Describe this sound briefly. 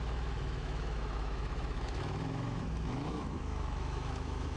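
KTM 1290 Super Adventure R's V-twin engine running under way, rising and falling in pitch as the throttle opens and closes.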